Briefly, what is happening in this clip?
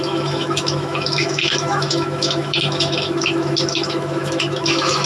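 Hot oil in an iron kadhai crackling and spitting sparsely.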